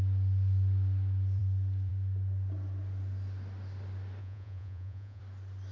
Cesena FC, Italia - sound demapping
grafic EQ and feedback in bad acoustic situation